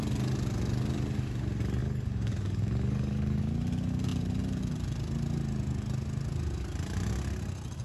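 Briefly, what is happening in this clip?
ATV engines running, their pitch rising and falling as the riders throttle through a shallow muddy creek, with water splashing around the tyres.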